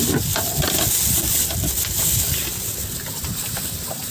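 Tableware and a plastic bag being handled as a meal is laid out. There are several sharp clinks and knocks over the first two seconds, then the crinkle of a plastic bag of cooked rice being untied.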